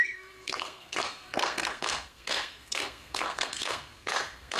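Schoolchildren's sharp hand claps in a steady rhythm, about two a second, during a group drill exercise.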